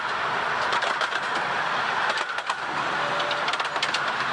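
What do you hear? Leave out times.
Two 15-inch gauge miniature railway trains running side by side at speed: a steady, loud rumble and rattle of coach wheels on the rails, with a high steady ring running under it.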